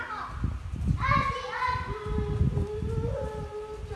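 A young girl's voice calling out in one long, drawn-out sound that slowly falls in pitch, starting about a second in, over irregular low thumps.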